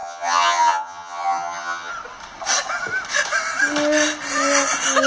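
A dog whining and yipping in short, bending cries, then several longer, even-pitched cries in the second half.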